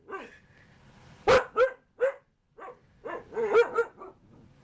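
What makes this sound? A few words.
dog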